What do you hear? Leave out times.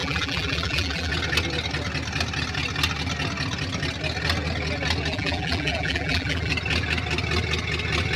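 Hot rod's Ford flathead V8 idling steadily through short open chrome exhaust pipes.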